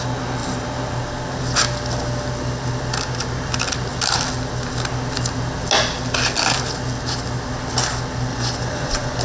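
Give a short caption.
Scattered clinks and taps of kitchen utensils.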